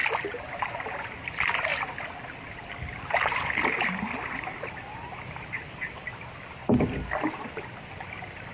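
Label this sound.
canoe paddle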